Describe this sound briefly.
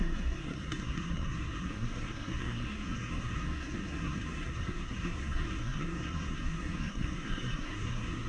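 A motor vehicle's engine running steadily under load while climbing a mountain track.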